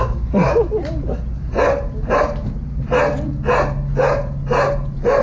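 A dog barking repeatedly in greeting, about two barks a second, with a steady low hum underneath.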